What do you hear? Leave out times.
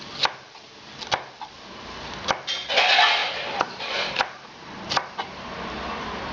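Chef's knife slicing green capsicum on a wooden chopping board.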